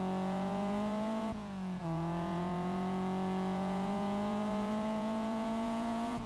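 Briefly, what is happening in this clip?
BMW E30 M3 Sport Evolution's four-cylinder engine at full throttle on track, heard from inside the car with its intake and exhaust.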